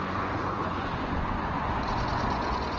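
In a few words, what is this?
traffic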